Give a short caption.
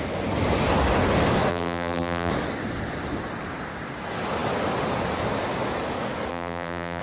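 Sea waves breaking on the beach.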